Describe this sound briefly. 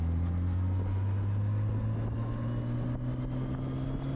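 Motorcycle engine accelerating, its pitch rising, under a loud rush of wind on the helmet microphone.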